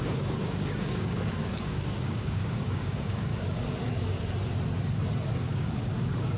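Steady low rumble of motor vehicles, with a few faint clicks over it.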